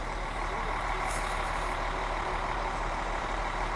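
Steady engine drone of heavy vehicles, with a faint high steady whine over it and a short hiss a little over a second in.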